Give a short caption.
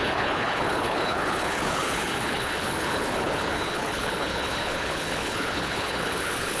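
Jet roar from the Rolls-Royce Trent XWB engines of an Airbus A350 rolling on a wet runway.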